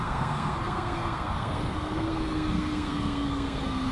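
2018 Kawasaki ZX-6R's inline-four engine running at speed on track, its note falling slowly as the bike rolls into a corner. Heavy wind rush on the microphone underneath.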